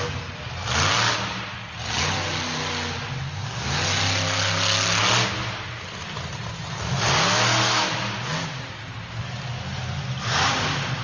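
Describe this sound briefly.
Monster truck engine revving hard again and again, its pitch rising and falling.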